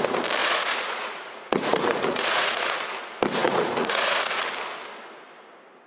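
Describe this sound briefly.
A 500-gram firework cake firing.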